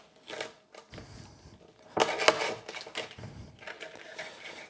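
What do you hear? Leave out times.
A large kitchen knife forced down through a spiny lobster tail.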